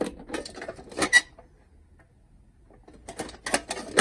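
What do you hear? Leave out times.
Clicks, taps and knocks of toys being handled in a cardboard box: a metal first-aid-kit tin's latch and hinged lid, and a plastic toy ambulance.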